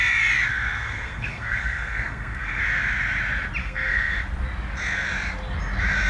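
A bird calling over and over: about six separate calls, most about half a second long, with one longer call near the middle.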